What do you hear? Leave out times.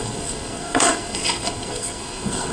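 Scattered light clicks and taps of thin plywood model-kit parts being handled and pressed into place.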